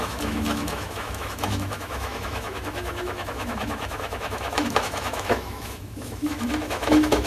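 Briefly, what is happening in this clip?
Two-band badger shaving brush swirled over a lathered face, building shaving-soap lather.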